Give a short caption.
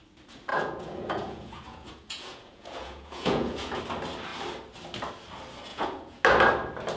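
Steel welding cart being handled and assembled: repeated metal clanks and knocks, with a steel chain rattling.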